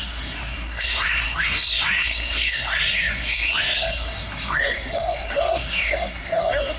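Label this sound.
birds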